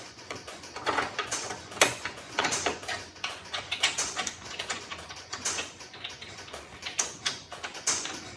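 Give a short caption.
Scattered metallic clicks, taps and knocks from hands and small tools working inside a car's steel tailgate.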